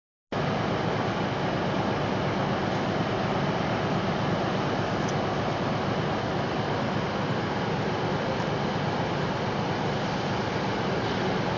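Steady rumbling noise of trains in a large station, with no distinct beats, starting abruptly about half a second in.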